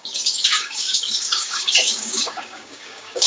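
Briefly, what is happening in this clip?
A few light knocks and clatters.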